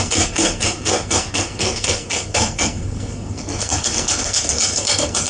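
Wire whisk beating crêpe batter in a glass bowl: a rhythmic run of clattering strokes of the wires against the bowl, about four or five a second, that pauses briefly about three seconds in and then resumes faster.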